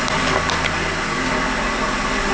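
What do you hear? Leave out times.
Russell Hobbs electric kettle heating water toward the boil: a steady rushing rumble, with a couple of sharp clicks of things being handled.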